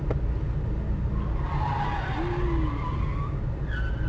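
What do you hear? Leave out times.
Steady low rumble of a car's cabin heard through a dashcam.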